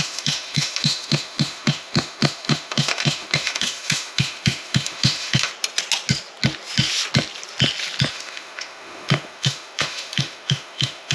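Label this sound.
tool strikes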